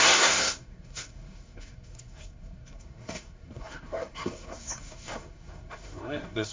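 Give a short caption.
Packing tape pulled off a roll and run across a cardboard shipping box to seal it: three short noisy pulls.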